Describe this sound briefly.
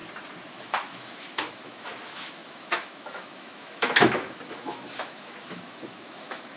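Tall cupboard doors being unlatched and swung open: a scatter of clicks and knocks.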